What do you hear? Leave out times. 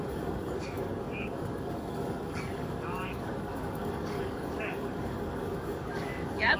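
Large drum fan running with a steady, even hum.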